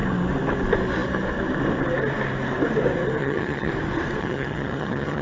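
Fishing kayak under way on a small motor, a steady hum with water and wind noise beneath it.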